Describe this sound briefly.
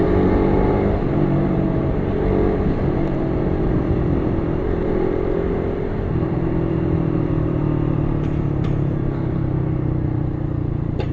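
Motorcycle engine heard from the rider's helmet mic, over steady wind rush.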